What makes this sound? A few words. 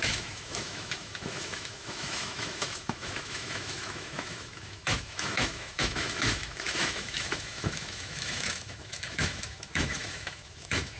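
tool strikes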